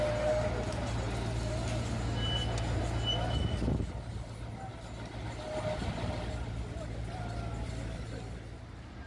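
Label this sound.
tram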